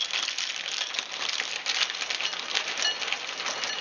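White chocolate chips pouring from a bag into a ceramic bowl: a dense, continuous patter of small clicks as the chips land on the china and on each other.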